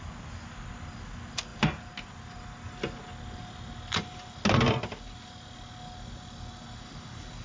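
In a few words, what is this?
handling noises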